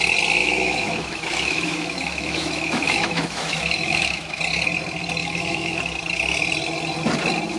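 Toyota FJ40 Land Cruiser engine running at low revs as the truck crawls over granite boulders, with the revs rising near the end.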